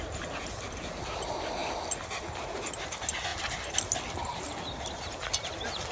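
Several dogs playing rough on grass: faint dog vocal sounds and scuffling, over a steady low rumble.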